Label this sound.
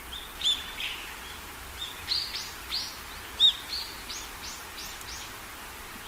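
bird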